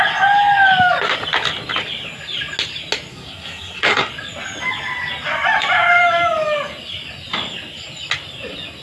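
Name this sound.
rooster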